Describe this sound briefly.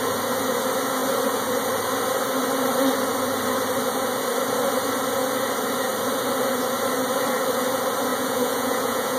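Steady hum of honey bees flying around the hives, even and unbroken.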